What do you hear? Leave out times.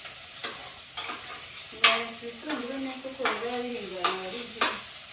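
Food frying in a pot on a gas stove, a steady sizzle, broken by several sharp clicks and knocks of kitchen utensils against the pot and plate.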